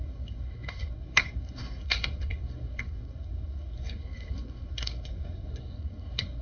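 Irregular light plastic clicks and snaps from an Echo CS-680 chainsaw's throttle trigger and trigger lock being worked into the rear handle, seating the trigger-lock spring.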